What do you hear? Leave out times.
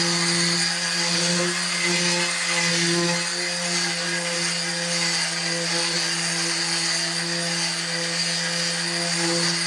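Electric orbital sander running steadily, its motor humming under the hiss of the pad sanding back the old paint on a Toyota Coaster bus's roof.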